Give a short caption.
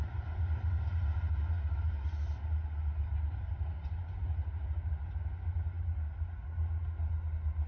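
Double-headed GM-class diesel locomotives approaching, a steady low engine rumble that grows louder.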